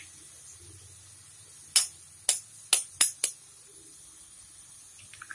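An egg tapped on the rim of a metal frying pan to crack it: five sharp knocks in quick succession, starting about two seconds in.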